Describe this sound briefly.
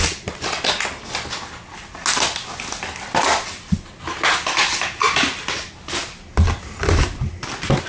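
Cardboard trading-card hobby box being opened and its foil-wrapped card packs handled and pulled out. The wrappers and cardboard give irregular crinkling and rustling with scattered sharp crackles.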